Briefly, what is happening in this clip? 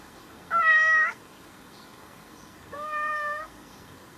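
Young grey tabby cat meowing repeatedly.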